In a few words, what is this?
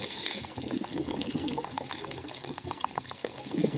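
water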